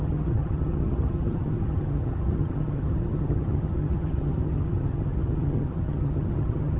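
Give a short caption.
Toyota Camry Hybrid on the move: a steady low rumble of road and tyre noise.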